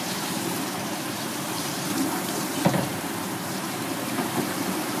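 Steady rush of running water, like an open tap. A chef's knife knocks on a plastic cutting board while cutting hagfish, once about two and a half seconds in and once near the end.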